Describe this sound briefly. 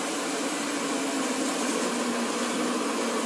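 Countertop push-button blender running, loaded with red lentils, tomato, onion and bell pepper being ground into a thick batter.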